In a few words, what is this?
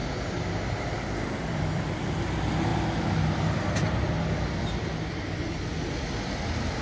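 traffic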